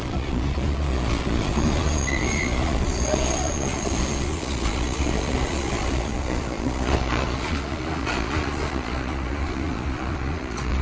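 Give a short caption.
Inside an R62A New York City subway car under way through a tunnel: the steady, loud rumble of wheels on rail, with a few sharp clicks over rail joints.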